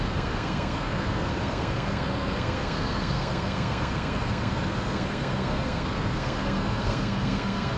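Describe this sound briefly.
Steady rumble of vehicles and trains at a busy railway station.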